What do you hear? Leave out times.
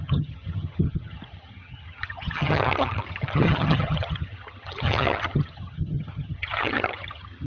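Someone wading through shallow seawater over reef rock.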